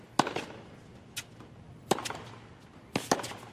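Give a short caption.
Tennis ball struck by rackets in a baseline rally.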